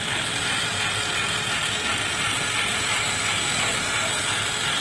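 Small DC gear motor in a homemade cardboard RC truck, running steadily with an even whir.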